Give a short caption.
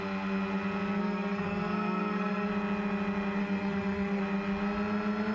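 A drone's motors and propellers hum steadily at a high, even pitch, heard up close from a camera mounted on the airframe.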